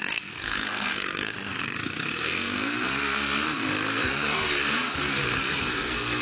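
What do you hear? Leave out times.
Race ATV (quad) engine revving up and down again and again as it is ridden over rough ground.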